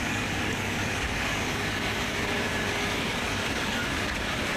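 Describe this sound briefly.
XCMG tracked asphalt paver's diesel engine running steadily at close range as the machine lays asphalt, a dense continuous mechanical noise.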